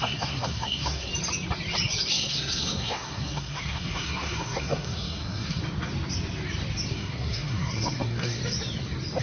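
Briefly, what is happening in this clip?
Many caged birds chirping and whistling together, with chicken clucks mixed in, over a low steady background rumble.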